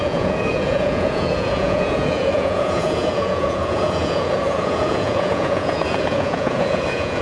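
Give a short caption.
Loaded double-stack intermodal well cars of a long freight train rolling past close by: steady rumble and clatter of steel wheels on the rails, with a steady high ringing tone and many short wheel squeals sliding in pitch.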